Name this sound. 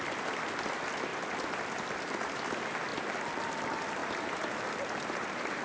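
applause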